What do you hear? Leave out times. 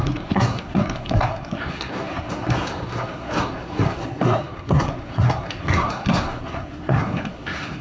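Dog eating dry food from a plastic slow-feeder bowl.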